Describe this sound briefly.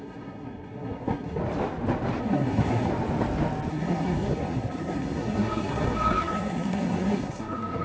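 Heritage tram running along street track, heard from on board: a steady rumble of wheels on rail.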